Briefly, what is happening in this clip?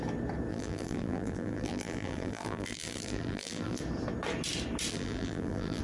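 Kitchen knife cutting bell peppers on a wooden cutting board: scattered taps of the blade on the board and soft cutting sounds over a steady low hum.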